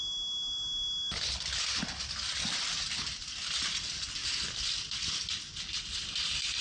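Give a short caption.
Laser level receiver beeping rapidly at a high pitch.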